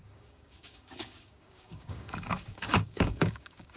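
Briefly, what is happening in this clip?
Black plastic trash bags rustling and packaged food and plastic containers knocking together as a hand rummages through a waste bin.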